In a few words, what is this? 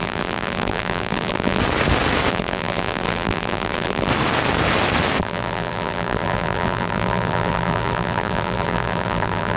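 film soundtrack noise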